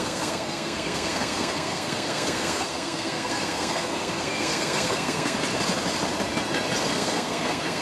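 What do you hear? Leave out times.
Freight train of covered hopper cars rolling past at close range: a steady rumble and clatter of steel wheels over the rails, with faint wheel squeals now and then.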